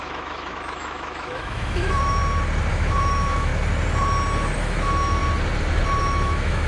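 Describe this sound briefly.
Truck engine running.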